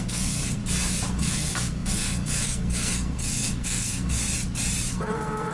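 Aerosol spray-paint can spraying a base coat in short hissing bursts, about two a second. The bursts stop about five seconds in.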